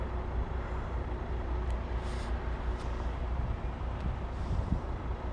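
Steady low rumble of a freight train of tank wagons running on the rails, with one short thump a little past four and a half seconds in.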